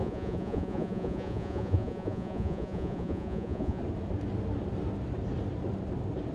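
Escalator running: a steady low rumble with a constant mechanical hum.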